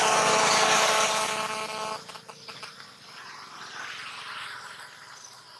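An insect buzzing steadily for about two seconds, then cutting off suddenly, leaving faint outdoor background.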